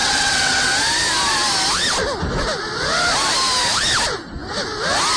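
GEPRC CineLog 35 cinewhoop quadcopter's brushless motors and propellers whining, the pitch swooping up and down with the throttle over a steady hiss. The whine drops away briefly twice.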